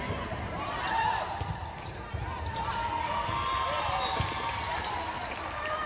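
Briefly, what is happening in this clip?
Indoor volleyball rally in a large, echoing hall: the ball being struck amid players' calls.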